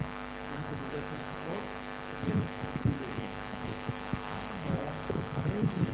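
Steady electrical mains hum with a dense stack of buzzing overtones, with a faint voice underneath.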